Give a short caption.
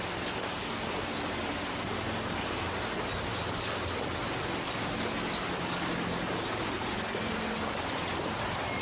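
Steady hiss of splashing water from a garden fountain.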